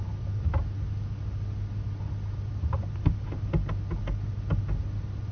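Computer mouse clicking about nine times, once near the start and then in a quick run between two and a half and four and a half seconds in, as the PowerPoint slides are clicked through, over a steady low electrical hum.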